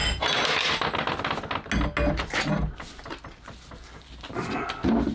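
Steel spanner and metal tools clanking and clinking on a workbench as a large open-ended spanner is fitted over the hex of a brass clack valve held in a vice: a quick run of sharp knocks, some with a metallic ring, in the first half, then lighter handling knocks.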